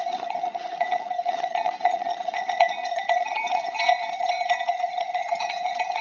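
Many bells on a grazing flock of goats clanking and jingling without a break, in dense overlapping strikes.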